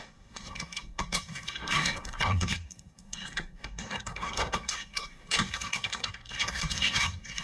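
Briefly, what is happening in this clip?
Metal clinking and rattling of a Husqvarna saw chain being handled on a chainsaw bar clamped in a vise.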